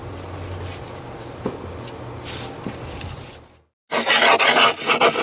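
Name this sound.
writing sound effect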